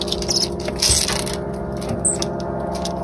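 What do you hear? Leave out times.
Dark-eyed junco pecking at black sunflower seeds on a wooden platform feeder: scattered light clicks and taps of seed being picked and cracked.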